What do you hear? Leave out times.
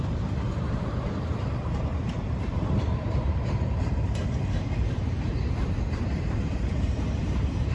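Freight train rolling past: continuous rumble and clatter of cars on the rails.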